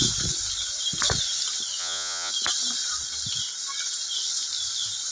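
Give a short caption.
Vegetable chops deep-frying in hot oil in an iron kadai: a faint, steady sizzle, with a handful of sharp pops.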